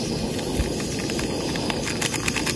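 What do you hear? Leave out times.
Portable gas camping stove burning under an aluminium kettle of water coming to the boil.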